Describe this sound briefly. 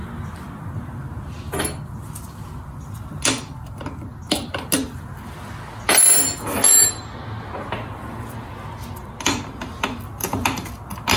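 Metal clicks and clinks of a T-handle spark plug wrench working on a Homelite XL chainsaw's spark plug as the plug is loosened and taken out. The sharp, irregular clicks come one by one.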